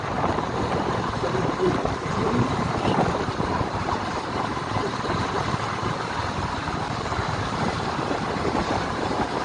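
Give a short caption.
Honda CB 300F Twister single-cylinder motorcycle riding steadily at low town speed: even engine and road noise under a steady rush of wind on the microphone.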